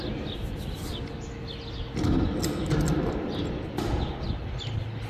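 Small birds chirping, short downward chirps repeating over and over, with a couple of dull knocks about two seconds in and again near four seconds.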